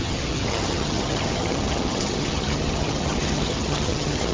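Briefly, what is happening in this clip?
Heavy rain falling in a steady hiss, with a few brief low bumps.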